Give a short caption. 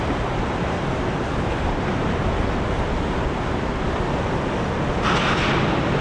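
Boat engines running on the water, with splashing water and wind rushing on the microphone.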